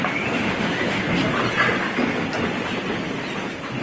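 Many people sitting down at once: chairs scraping and creaking, clothing rustling and scattered small knocks, running on as a steady shuffling noise.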